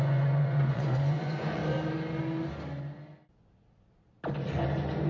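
Racing-game car engine and drift sounds played through Edifier R1280DB bookshelf speakers: a steady engine drone with wavering pitch that fades out about three seconds in. After a gap of about a second, the game's engine sound cuts back in abruptly, now through Edifier R1280DBS speakers.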